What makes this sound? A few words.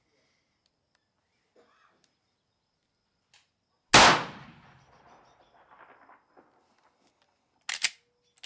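rifle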